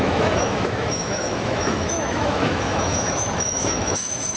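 Heritage railway train pulling slowly out along a platform, heard from a carriage window: steady running noise of the carriages, with high-pitched wheel squeal on the rails that comes and goes and grows stronger near the end. Voices of people on the platform are mixed in.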